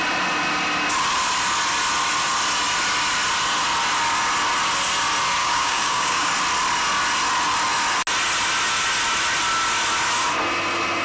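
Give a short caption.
Electric motor driving a belt-driven stone-carving lathe, running steadily with a hum and whine, while a hand-held carving tool scrapes into the spinning soapstone in a long stretch early on and again briefly later.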